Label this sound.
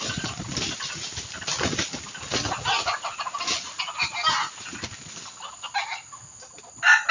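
junglefowl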